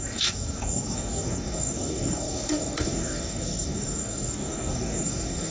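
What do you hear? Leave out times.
Riverside ambience.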